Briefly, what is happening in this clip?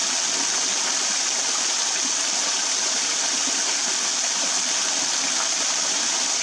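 Thin waterfall pouring off a rock overhang and splashing into a shallow pool: a steady, hissing splatter of falling water that does not change.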